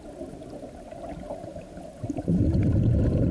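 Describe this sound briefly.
Scuba diver breathing through a regulator underwater.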